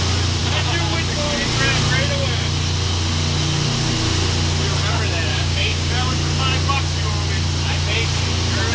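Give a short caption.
Charter fishing boat's engines running at cruising speed.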